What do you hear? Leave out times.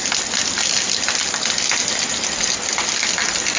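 Heavy rain falling onto standing muddy floodwater: a steady, dense hiss of drops splashing on the water surface, with many small individual patters.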